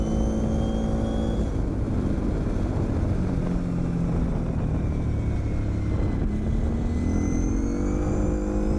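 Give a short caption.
Kawasaki KFX 700 V-Force quad's V-twin engine running under way.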